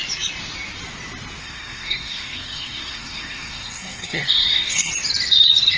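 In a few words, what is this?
songbird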